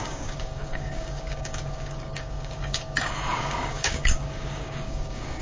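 Test leads being handled and plugged into the meter and bench gear: light clicks and cable rustling, with one sharp click a little after four seconds in, over a faint steady hum.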